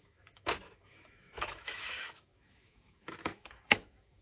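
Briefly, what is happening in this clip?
Cordless electric screwdriver backing out the screws that hold a hard drive in an Xbox One S drive caddy.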